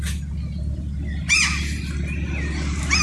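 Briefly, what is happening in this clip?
Birds calling.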